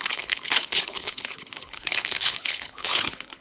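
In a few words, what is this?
foil bag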